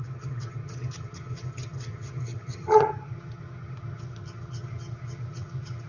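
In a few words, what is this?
dog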